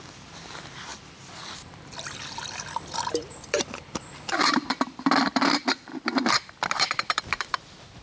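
Metal clinks and scrapes of an aluminium pressure cooker being handled as its lid is fitted onto the pot: a few light knocks from about one and a half seconds in, then a dense cluster of clinks around the middle that stops near the end.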